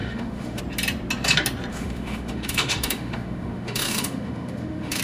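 Half-inch socket wrench tightening screws into T-nuts on a cable tray: several short bursts of metallic clicking and clinking.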